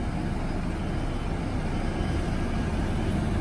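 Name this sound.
excavator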